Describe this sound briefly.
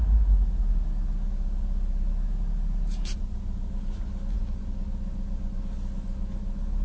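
Ford Scorpio Mk1's engine heard from inside the cabin.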